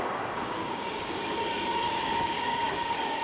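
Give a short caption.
CSR electric multiple-unit train rolling slowly past at close range, with a steady high whine over the rolling noise and a few short clicks of the wheels over rail joints.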